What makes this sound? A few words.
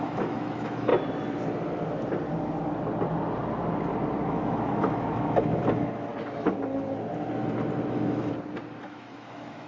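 excavator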